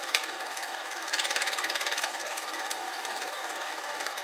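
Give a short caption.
Cine film projector running, its motor and mechanism whirring steadily with a constant hum.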